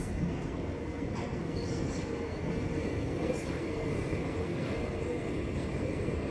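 Busan Metro Line 1 subway car running, heard from inside the car: a steady low rumble of wheels and running gear, with a few faint clicks.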